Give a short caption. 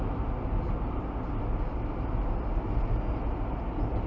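Steady road noise heard inside a moving taxi at dual-carriageway speed: a continuous low rumble of tyres and engine.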